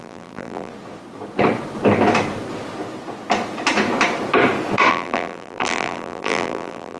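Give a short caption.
Metal parts and hand tools being handled and set down while a motorcycle front end is assembled: a string of irregular knocks and clinks, some in quick clusters.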